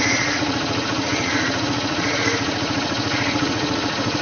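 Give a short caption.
A steady mechanical hum like an engine running, with birds calling now and then, crows among them.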